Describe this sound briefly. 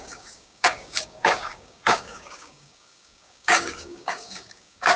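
Grapevine leaves and shoots crackling and snapping as a hand works through the foliage, pulling them off. About ten sharp snaps come in irregular clusters.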